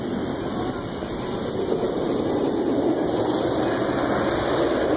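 Steady rumbling roar of a steel inverted roller coaster's train running on its track, swelling a little past the middle.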